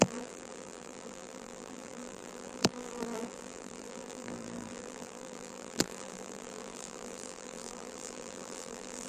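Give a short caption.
A strong honeybee colony buzzing steadily from an open hive as its frames are handled, with about a dozen sharp wooden clicks and knocks scattered through from the frames and hive tool against the hive box.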